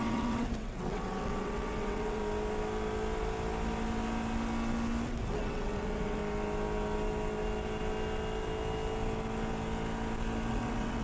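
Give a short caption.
Caterham R300's Ford Duratec four-cylinder engine heard from the cockpit under hard acceleration.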